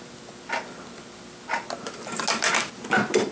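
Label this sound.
soldering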